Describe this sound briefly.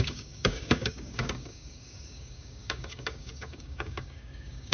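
Irregular sharp clicks and taps of a screwdriver and small parts against a Toshiba laptop's plastic case and metal frame as it is taken apart, over a low steady hum.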